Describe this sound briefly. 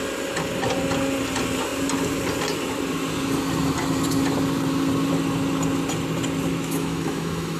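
Kobelco SK140 hydraulic excavator's diesel engine running steadily under load as it digs and lifts a bucket of wet mud.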